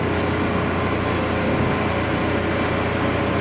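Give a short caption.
An R160 New York City subway train standing at the platform.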